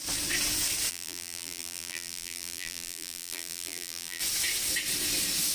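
Shredded cabbage and vegetables sizzling in a large wok over a gas burner, with a long metal spatula scraping and tapping against the wok about twice a second as the chowmein vegetables are stir-fried.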